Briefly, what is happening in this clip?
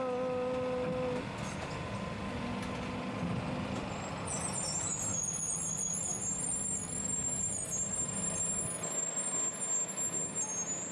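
A passing rail vehicle rumbling.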